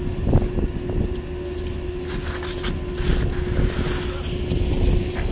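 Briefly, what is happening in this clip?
Doppelmayr detachable quad chairlift running: a steady mechanical hum with a few clunks as chairs pass through the terminal, under heavy wind noise on the microphone.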